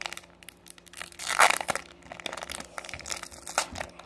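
Foil Pokémon booster pack wrapper crinkling and tearing as it is ripped open by hand, with the loudest tear about one and a half seconds in.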